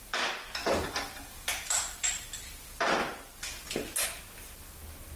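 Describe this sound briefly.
Metal hand tools and parts clanking and clinking against an Aisin AW450-43LE transmission case as work begins on its valve body: about half a dozen separate sharp knocks.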